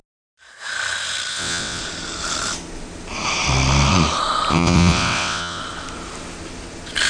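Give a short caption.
A person asleep and snoring.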